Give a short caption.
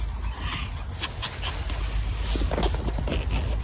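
Puppies running through long grass with light rustling and patter, and a faint high puppy chirp, growing louder as they come closer.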